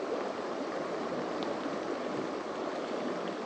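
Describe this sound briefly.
A fast-flowing river rushing steadily.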